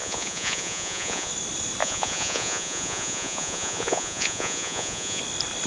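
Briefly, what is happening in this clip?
Insects trilling steadily in two high, even tones.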